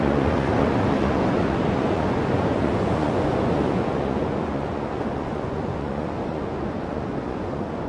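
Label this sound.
ocean waves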